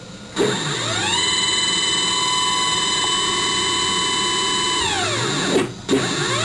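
Bare stepper motors driven by a CNC controller in a motion test. After a second of faint hiss, a whine rises in pitch as they accelerate and holds a steady high tone for several seconds. It then falls as they decelerate to a stop and, after a short pause, rises again as the next move starts near the end.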